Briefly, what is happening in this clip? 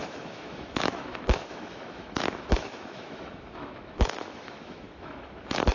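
A 'Just Looking' multi-shot consumer fireworks cake firing.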